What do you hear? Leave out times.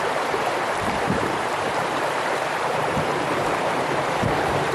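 River water flowing steadily.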